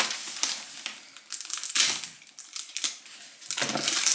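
Cardboard and brown-paper wrapping around a bottle being cut with a kitchen knife: a series of short scrapes and ticks. About three and a half seconds in, the wrapping is torn and pulled open by hand, a loud, continuous crinkling.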